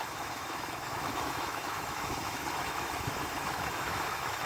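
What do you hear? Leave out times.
Steady wind on the microphone with low surf washing onto a beach.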